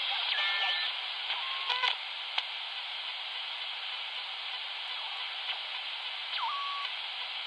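Magnum 1012 handheld HF transceiver's speaker hissing with 11-metre band static as it is tuned across frequencies, with a few brief whistles as signals slide past, one gliding down near the end.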